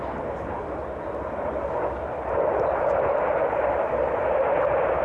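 Jet noise from a Blackburn Buccaneer's twin engines as it flies past in a tight banking turn. It is steady at first and grows clearly louder about two seconds in.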